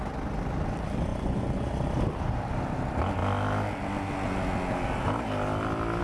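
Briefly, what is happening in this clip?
Yamaha 250 cc trail motorcycle's single-cylinder engine running hard at speed, with wind rush.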